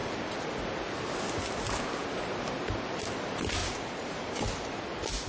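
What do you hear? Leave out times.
Dry dead twigs snapped by hand: a run of about six sharp cracks.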